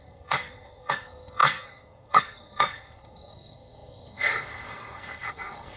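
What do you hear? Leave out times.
Hatchet hewing a dry, knotty Osage orange axe-handle blank: sharp chopping whacks in quick runs of two to four.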